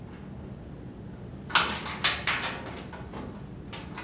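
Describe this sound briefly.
Wire harnesses being handled and pulled through the openings in a dryer's sheet-metal top panel: several short bursts of rustling and light clicks.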